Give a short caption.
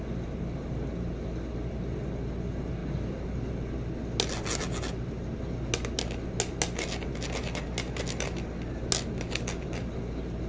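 Scattered sharp clicks and scratches in irregular clusters over a steady low hum.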